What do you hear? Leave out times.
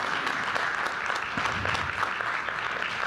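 Church congregation applauding: a dense, steady patter of many hands clapping.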